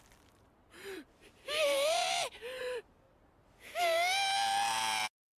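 A man's voice crying out in anguish: a loud cry, a shorter second one, then a long drawn-out wail that cuts off suddenly.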